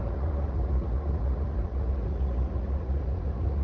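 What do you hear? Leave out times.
Steady low rumble of a vehicle in motion, with a faint steady whine above it.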